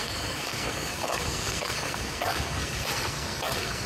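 Footsteps of a person walking at a steady pace on wet, gravelly ground: seven short crunching steps, a little over half a second apart.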